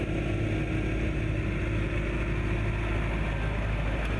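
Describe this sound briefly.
Massey Ferguson 6615 Dyna-6 tractor's four-cylinder diesel engine running steadily under load while pulling a Krone round baler, which is working as it picks up grass.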